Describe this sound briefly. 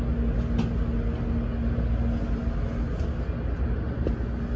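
Window air conditioner running with a steady low hum, with a few light clicks over it.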